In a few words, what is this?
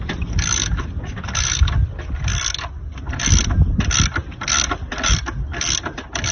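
ratchet wrench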